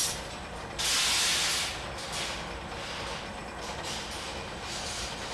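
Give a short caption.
Rebar-processing machine at work.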